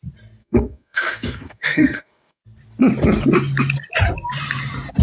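Short, unworded vocal bursts from people on a live video call, including a sharp breathy burst about a second in, then a brief silence and more voice sound.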